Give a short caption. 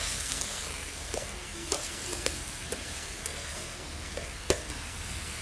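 Diced bottle gourd frying in oil in a metal wok, sizzling, while a metal spatula stirs it, scraping and clinking sharply against the pan now and then.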